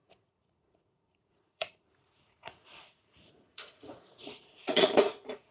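Hand tools and a flexible PVC corner bead being handled on a stepladder: a sharp click about one and a half seconds in, then a run of short rustles and clatters, loudest near the end.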